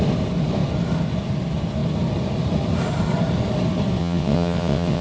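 Tow plane's piston engine running steadily under power during an aerotow of a sailplane, a constant drone with no change in pitch.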